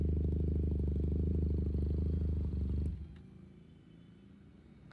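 QJ Motor SRK 400's parallel-twin engine idling steadily through its exhaust, then switched off about three seconds in, the engine sound cutting out abruptly and leaving faint background noise with a couple of small clicks.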